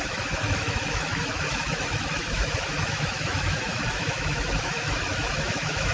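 Steady background noise with no speech: a fluttering low rumble under an even hiss, the room tone picked up by the recording microphone.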